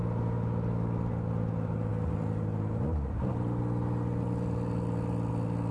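Motorcycle engine running steadily while riding, its note dipping briefly and coming back up about halfway through.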